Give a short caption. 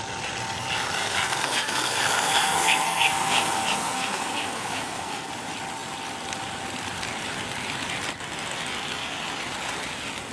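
American Flyer S-gauge toy train running on its track, the cars rolling past with a steady rumble and whir.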